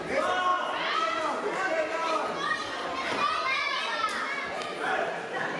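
Children's and spectators' voices calling and shouting over one another in a large sports hall, with a single sharp smack about three and a half seconds in.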